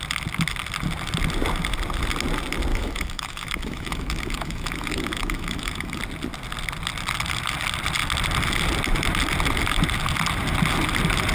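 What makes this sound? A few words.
snowboard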